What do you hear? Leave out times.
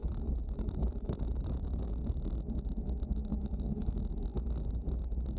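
Wind rushing over a bicycle-mounted action camera's microphone at riding speed, mixed with steady tyre and road rumble and small irregular knocks.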